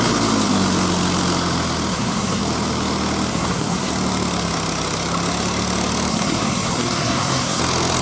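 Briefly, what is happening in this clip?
Mahindra tractor's diesel engine running steadily while puddling a flooded paddy with cage wheels.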